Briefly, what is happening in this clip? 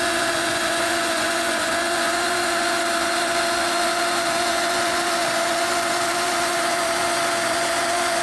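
DeWalt DCCS620 20V brushless battery chainsaw spinning up and cutting through a walnut log with a steady motor whine.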